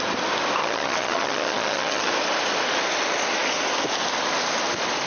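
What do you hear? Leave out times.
Steady hiss of rain falling on a wet street, an even wash of noise with no engine, horn or tram sound standing out.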